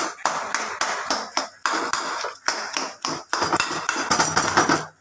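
Rapid, irregular clattering and knocking of kitchen utensils against cookware. It stops about five seconds in, and one more short clatter follows near the end.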